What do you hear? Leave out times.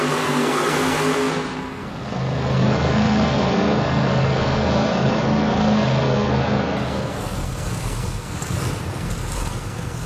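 Monster truck engines revving hard, the pitch sweeping up and down as the trucks spin donuts.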